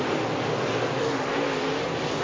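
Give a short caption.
Dirt-track race cars running laps together, engines droning steadily.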